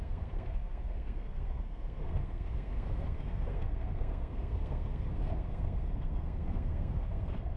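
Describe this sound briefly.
Jeep driving slowly on a dirt and gravel trail, heard as a steady low rumble of wind buffeting the microphone over the engine and tyres on gravel.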